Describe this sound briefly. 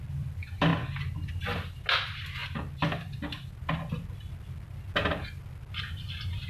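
Irregular plastic clicks, knocks and rattles of a GP-1125T printer's housing and parts being handled, as wiring is tucked inside and the print mechanism is moved into place, over a steady low hum.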